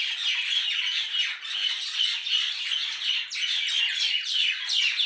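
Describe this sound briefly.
Many birds chattering and squawking continuously in a dense chorus of short high calls.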